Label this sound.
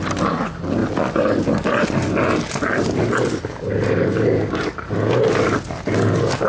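dog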